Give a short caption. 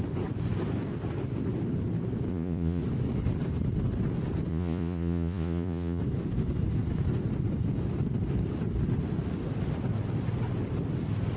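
A vehicle driving along a gravel road: a steady low rumble of engine and tyres, with wind buffeting the microphone.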